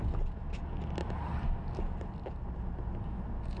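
Cabin drone of a 2012 Volkswagen Jetta's 2.0-litre turbodiesel and road noise while cruising steadily in 4th gear on its DSG gearbox, with a few short sharp clicks in the middle.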